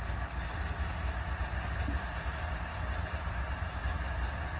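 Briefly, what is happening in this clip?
Steady low background rumble with an even faint hiss, unchanging throughout.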